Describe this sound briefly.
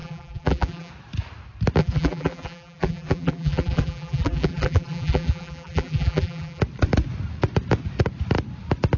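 Fireworks display.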